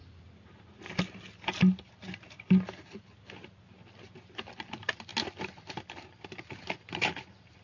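Close handling noise: scattered light clicks and rustles, with two louder knocks about one and a half and two and a half seconds in, then a run of quick small clicks from about four and a half seconds in.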